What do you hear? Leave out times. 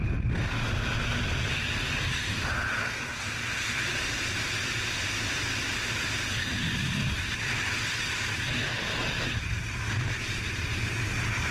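Rushing wind of a skydiving freefall buffeting a head-mounted camera's microphone.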